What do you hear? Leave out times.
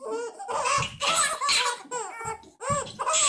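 Twin babies laughing together in repeated bursts of belly laughs.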